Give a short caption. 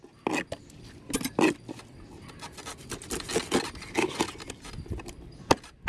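Heavy fish knife chopping fish on a wooden cutting board: a string of irregular, sharp chops as the blade strikes through into the wood.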